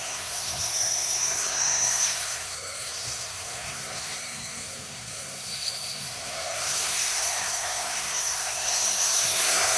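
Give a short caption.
Electric ducted fan of a scratch-built RC jet in flight.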